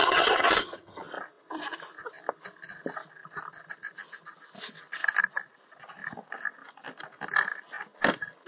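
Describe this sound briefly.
Metallic clinks and clatter of hand tools and fittings being handled during plumbing work under a sink.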